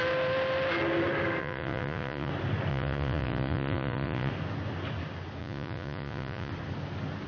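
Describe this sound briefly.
Ship's steam whistle sounding in two blasts.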